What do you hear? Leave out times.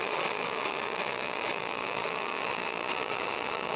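Bucharest Metro M5 train running through a tunnel, heard from inside the carriage: a loud, steady rush of wheel and tunnel noise with faint motor whines gliding in pitch.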